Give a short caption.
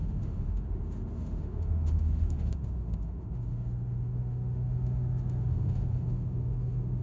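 A car driving, with a low engine and road rumble.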